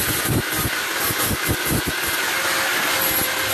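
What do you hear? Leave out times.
Electric angle grinder with an abrasive disc grinding a metal rod.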